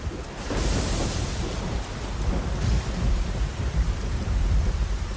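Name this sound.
thunderstorm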